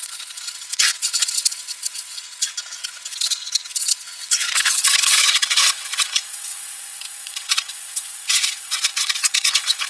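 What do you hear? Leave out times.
Sheet-metal casing panels of a MIG welder being fitted back on and screwed down: a run of clicks, scrapes and small metallic rattles.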